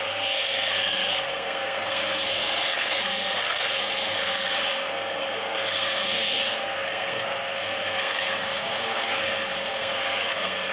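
Electric motor of a bearing-roller friction test rig running steadily, with a constant whine, and a rubbing, rasping noise from the spinning outer bearing ring that grows brighter and fades several times.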